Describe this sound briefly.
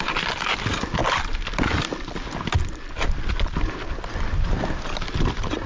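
Irregular knocks and scrapes of winter mixed climbing: ice axes and crampons striking and scratching snow-covered rock, some sharp, some dull, in an uneven rhythm.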